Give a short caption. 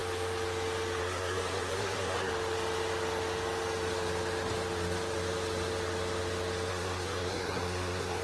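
Bobcat 763 skid steer loader's diesel engine running, first at a low idle.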